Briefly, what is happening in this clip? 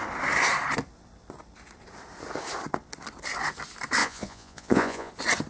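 Paper and cardboard being handled.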